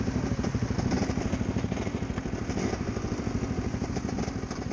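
Small 125 cc sport motorcycles idling together at a standstill, their single-cylinder engines giving a fast, even pulsing.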